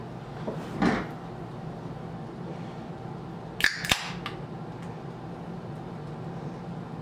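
A drink can's pull tab being cracked open about three and a half seconds in, heard as two sharp snaps close together. A brief dull sound comes earlier, about a second in, over a steady low hum.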